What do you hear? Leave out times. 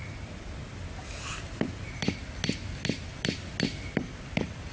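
A bamboo stake being knocked into sandy ground with the back of a machete.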